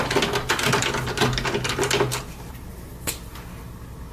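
A screwdriver unscrews screws from the plastic underside of a Commodore Amiga 500 case, making a rapid run of clicks and scrapes for about two seconds, then a single click about three seconds in.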